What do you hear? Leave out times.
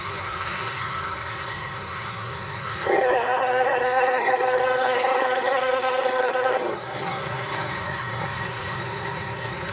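Three Norfolk Southern GE diesel freight locomotives working hard under power as they approach, their engine rumble slowly growing louder.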